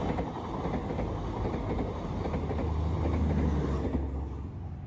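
Airport train (KA Bandara) passing close by at a level crossing: the running noise of its wheels on the rails with a low steady drone underneath, starting suddenly and easing off from about three and a half seconds in.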